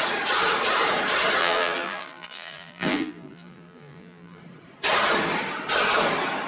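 .22 LR pistol fired in a quick string of shots, each with a long echoing tail under a concrete ceiling. The shooting stops for about three seconds, with a couple of small metallic clicks in the gap, then starts again with single shots about a second apart.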